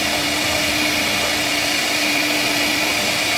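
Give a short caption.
CNC router spindle carving grooves into a wooden door panel with a profile bit: a steady motor hum with one constant tone under the hiss of the cutting.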